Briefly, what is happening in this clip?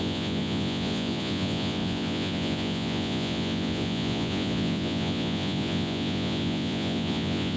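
Train passing close by: a loud, steady rush and rumble of wheels on rails that holds at an even level.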